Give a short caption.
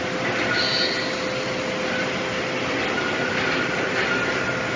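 Steady industrial din of a forge shop at an open furnace.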